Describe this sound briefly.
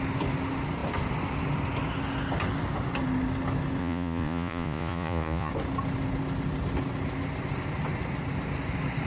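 John Deere 710L backhoe loader's diesel engine running steadily while the backhoe boom and bucket are worked, with a steady hum and a few sharp knocks.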